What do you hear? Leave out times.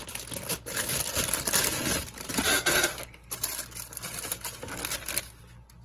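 Thin plastic parts bag crinkling and rustling as model-kit sprues are handled and pulled out of it.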